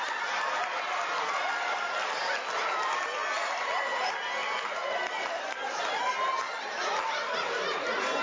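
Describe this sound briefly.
Live audience cheering and laughing, many voices at once, with scattered clapping; a loud, steady crowd reaction throughout.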